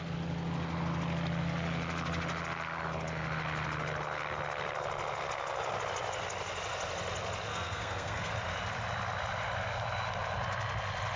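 Gyroplane (autogyro) flying low past, its engine and pusher propeller running steadily, with the pitch dropping as it passes about two and a half seconds in.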